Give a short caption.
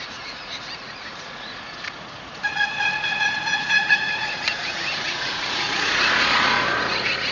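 Small birds chirping throughout.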